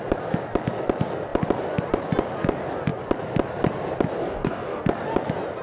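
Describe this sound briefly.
Firework cake firing shot after shot in quick succession.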